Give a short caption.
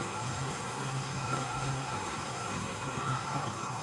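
KitchenAid Artisan 5KSM175 stand mixer running steadily, its motor giving a constant hum with a high whine, as the flat beater turns through thick carrot cake batter in the steel bowl.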